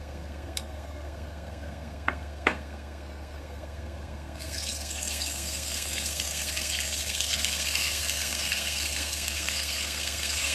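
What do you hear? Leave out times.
Pieces of sea bass frying in hot oil in a frying pan.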